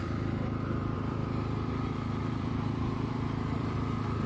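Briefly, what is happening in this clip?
A small engine running steadily, with an even low hum and a thin steady whine above it.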